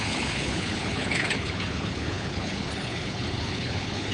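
Steady low rumble of vehicle engines and traffic, with a short creak about one and a half seconds in.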